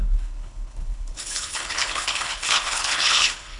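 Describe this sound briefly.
Plastic dipping tool working a ball in melted chocolate coating in a glass bowl.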